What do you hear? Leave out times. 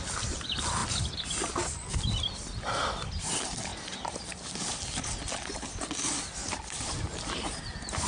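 A pony licking and biting at a frozen carrot ice lolly held to its muzzle: irregular mouthing with scattered sharp crunches and clicks, and a few low rumbles.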